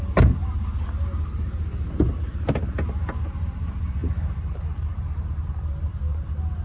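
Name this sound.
car door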